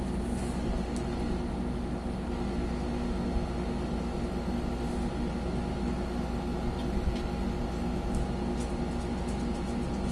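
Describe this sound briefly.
A steady machine hum made of several constant tones runs throughout. Over it come a few faint, brief scratches of a marker pen drawing on paper.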